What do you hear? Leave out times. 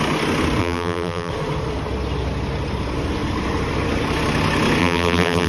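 PACCAR MX-13 inline-six diesel engine of a semi-truck idling steadily, just restarted after its fuel filters were changed and the fuel system bled.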